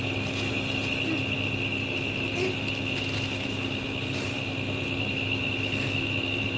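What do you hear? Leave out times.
Steady machine hum with a high, even whine, with a few faint clicks and rustles of plastic packaging being handled.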